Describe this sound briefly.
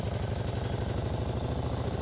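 1971 Harley-Davidson Ironhead Sportster XLCH's air-cooled V-twin engine running steadily.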